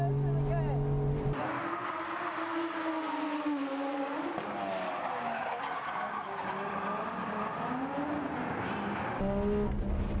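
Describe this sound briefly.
Toyota Chaser JZX100 drift car heard from inside the cabin, its engine revving up and down through drifts with tyres squealing. The sound jumps abruptly a few times where the footage is cut between sections of the lap.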